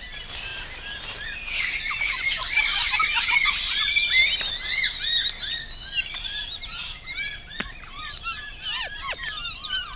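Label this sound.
capuchin monkey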